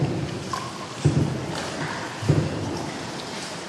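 Paddle strokes in water from a small paddle boat in a cave: a dull, splashy thud about every second and a quarter, each trailing off.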